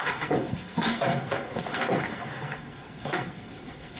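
Classroom chairs knocking and scraping, with shuffling footsteps, as several people get up from a table and walk off. A quick series of knocks, loudest a little over a second in, dying away after about three and a half seconds.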